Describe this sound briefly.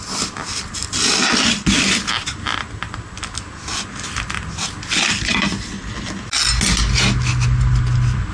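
Tools and pieces of wood being handled on a workbench: a series of separate knocks, clinks and scrapes.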